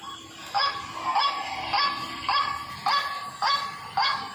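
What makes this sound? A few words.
waterhen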